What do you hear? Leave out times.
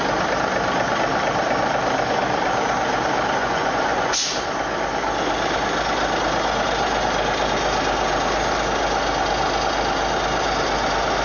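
Cummins 220 inline-six diesel in a vintage Atkinson truck running steadily at idle on its first start, with two sharp clicks.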